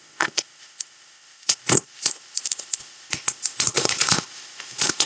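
Typing on a computer keyboard: a few scattered key clicks, then two quick runs of keystrokes in the second half.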